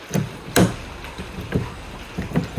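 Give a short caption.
A key being forced with pliers in a stiff car boot lock, making a few faint metallic clicks and creaks.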